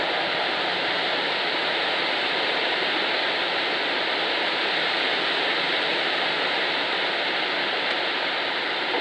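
Wind blowing through a leafy tree: a steady rushing rustle of leaves, even throughout, with no gusts or breaks.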